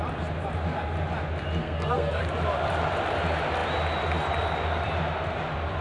Şişli/Istanbul Province, Turkey - Galatasaray Türk Telekom Arena
Seyrantepe a great Saturday evening I came to the Turk Telekom Arena Stadium. Galatasaray – Gençlerbirliği match I started to save during the ambiance on the inside. This is really a very noisy place. To lower than -20 decibels during registration had preamfi. It was extremely large and splendid interior acoustics.
P. S. Galatasaray defeated the first half while the second half 0-2. 3-2 in the state to have brought. Listen to recordings that were recorded in the moments where the score to 2-2.